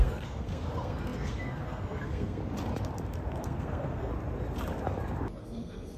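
Outdoor street ambience with a steady low rumble and indistinct chatter of people talking, and a single low thump just after the start. About five and a half seconds in, it drops to a quieter indoor hush.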